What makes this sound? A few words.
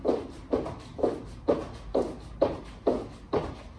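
footsteps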